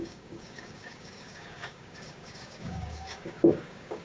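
Felt-tip marker writing on a whiteboard: faint scratchy strokes as a few words are written. One short, louder thump comes near the end.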